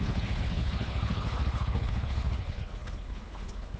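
Sports motorcycle engine idling with a steady low sound, getting somewhat quieter about three seconds in.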